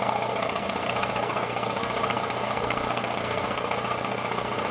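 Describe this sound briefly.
Sears Craftsman 4.5 HP twin-cylinder 240-volt air compressor running steadily, its electric motor driving the pump to build pressure in the tank.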